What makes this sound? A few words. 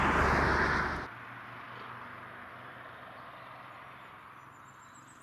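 traffic ambience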